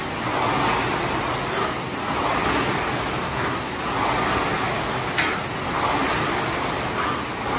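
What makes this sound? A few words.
rowing machine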